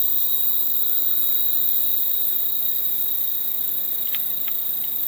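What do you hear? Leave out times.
Rainforest insect chorus: continuous high-pitched shrilling.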